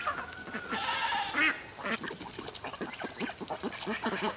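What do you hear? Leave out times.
A flock of white domestic geese calling.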